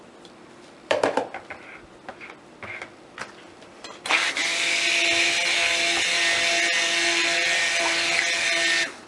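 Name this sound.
stick blender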